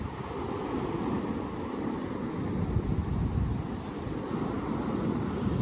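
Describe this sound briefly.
Ocean surf washing ashore in waves that swell and fade, with wind buffeting the microphone.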